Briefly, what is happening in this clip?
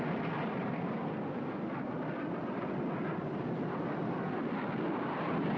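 Jet aircraft in flight.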